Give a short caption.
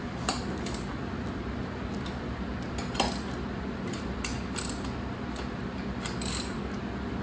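Hand tools on a tractor wheel's lug nuts.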